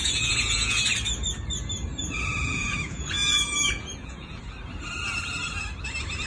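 Many birds chirping at once: a dense, overlapping chorus of short chirps and calls, with a louder cluster of calls about three seconds in.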